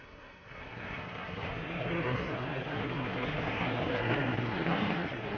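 Piston aircraft engines droning, growing louder about half a second in and then holding steady.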